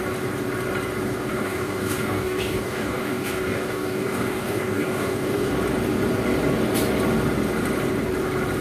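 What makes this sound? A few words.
machine hum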